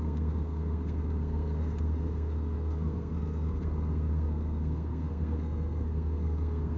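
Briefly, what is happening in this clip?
Steady cabin drone of an Airbus A320 in flight, heard from a seat by the wing: engine and airflow noise, deepest at the low end, with a faint steady whine over it.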